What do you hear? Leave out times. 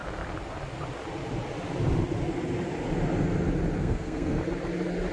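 Strong wind rumbling over the microphone on a ferry's open deck at sea, with a low steady drone from the ship underneath.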